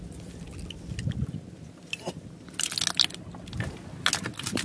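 A knife cutting through the strands of a fishing net to free an octopus: a run of short, sharp crunching cuts from about two seconds in, over a low steady rumble.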